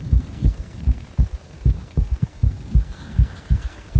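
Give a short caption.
Human heartbeat, a steady train of low thumps in which each beat carries a third heart sound (S3) after the usual two.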